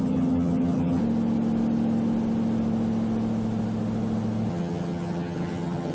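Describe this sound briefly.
A 2004 Nissan Titan's 5.6-litre V8, fitted with JBA long-tube headers and a Borla 40944 muffler with a Vibrant UQ resonator, heard from inside the cab while cruising.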